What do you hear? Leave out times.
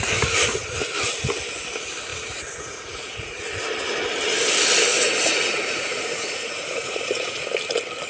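Slotted spatula stirring greens and spices in liquid in a pot, a loud, watery churning and scraping.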